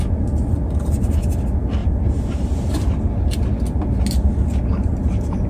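Soft rustling and small scattered clicks of paper fast-food packaging being handled while french fries are eaten, over a steady low hum.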